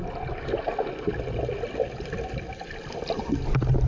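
Muffled water noise heard through a submerged camera: a steady gurgling wash with small crackles of bubbles. Near the end come several louder low thumps and knocks as the swimmers kick and splash.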